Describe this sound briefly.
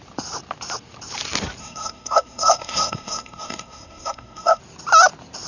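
Rabbit squeaking.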